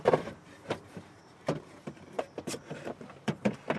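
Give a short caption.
Knocks, clunks and scrapes of a plywood shelf carrying a car amplifier being lowered into a carpeted tray and shifted into place by hand, with scattered clicks.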